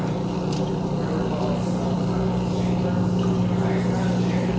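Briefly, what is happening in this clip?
A steady low hum, even throughout, with no change in pitch.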